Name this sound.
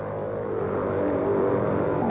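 race car engine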